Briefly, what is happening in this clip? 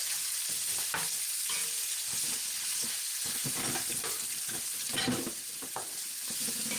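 Chopped onions, bell peppers and celery sizzling in oil in a frying pan while a spatula stirs and scrapes them, with scattered sharp taps of the spatula on the pan.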